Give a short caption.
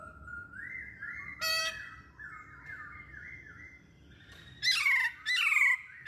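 A masked laughingthrush singing: runs of quick, falling whistled notes repeated in phrases.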